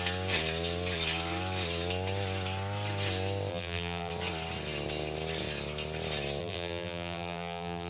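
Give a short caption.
Backpack brush cutter's small petrol engine running under load, its pitch rising and falling over and over as the blade swings through thick undergrowth, with the snapping and rattling of stems and leaves being cut.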